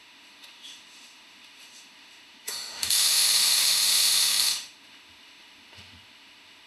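Electric arc welding of the steel outrigger to the chassis rail: after a couple of sharp starts, a loud, steady hiss runs for about two seconds and cuts off. A few faint knocks come before and after it.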